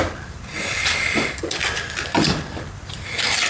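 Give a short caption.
Steel pointing trowel scraping mortar off a hawk and pressing it into the joints of a stone pillar.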